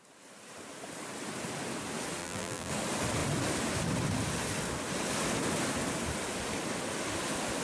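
Small waves washing onto a pebble beach, with wind buffeting the microphone in gusts, heaviest about three to four seconds in. The sound fades in over the first second.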